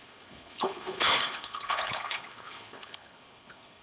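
Used engine oil splashing and dripping from a just-removed spin-on oil filter into a metal drain pan. There is a burst of splashing about a second in that dies away by about three seconds.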